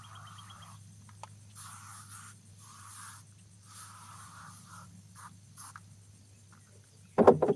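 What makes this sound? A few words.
kayak paddle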